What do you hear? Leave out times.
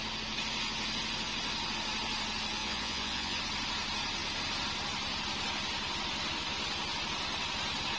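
Bandsaw mill running steadily, its blade sawing lengthwise through a bayur wood log, with a constant machine hum under the cutting noise.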